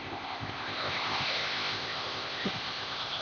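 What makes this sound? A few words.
road traffic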